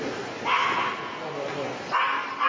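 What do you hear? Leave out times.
A dog barking several times in short bursts, with people's voices, over steady background noise.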